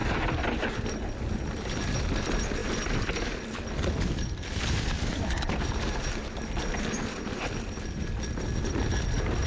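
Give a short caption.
Mountain bike descending fast on a dirt singletrack: steady wind rush on the microphone and tyre noise on dirt, with constant irregular rattling and clatter from the bike over bumps.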